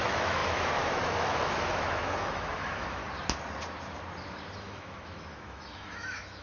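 Rushing noise of a passing vehicle fading away, with a single sharp click about three and a half seconds in.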